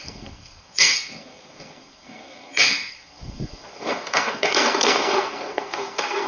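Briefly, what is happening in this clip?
A series of about six sharp clicks and snips, with a few dull thuds, as plastic cable ties on a refrigerator compressor's stator wiring are worked and cut with scissors.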